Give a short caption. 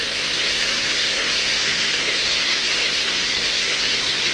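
Waterfall splashing into a rock plunge pool: a loud, steady rush of falling water.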